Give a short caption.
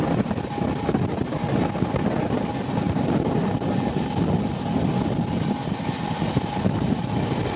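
Uday Express double-decker train running at speed, heard from an open coach doorway: a continuous rumble of wheels on rail mixed with rushing air.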